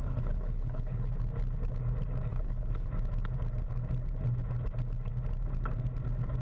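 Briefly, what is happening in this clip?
Steady loud rumble of mountain bike tyres rolling over a gravel trail, mixed with wind noise on a bike-mounted action camera.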